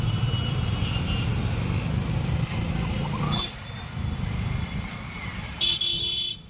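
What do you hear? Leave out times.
Road traffic jam.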